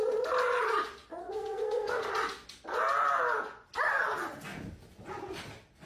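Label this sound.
dog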